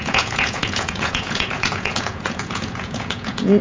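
A small group clapping: scattered, separate claps rather than a dense roar, thinning out and stopping after about three seconds.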